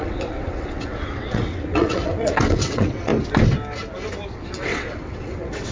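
Several sharp knocks in quick succession around the middle, the two loudest about a second apart, over faint background voices.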